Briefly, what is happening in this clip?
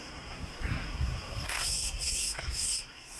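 Insects shrilling in a steady high-pitched drone that swells and cuts off in blocks, typical of summer cicadas in the trees, over a low rumble with a few soft thumps.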